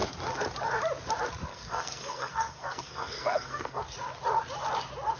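A puppy crying: a continuous run of short, high whimpering yelps, about two a second.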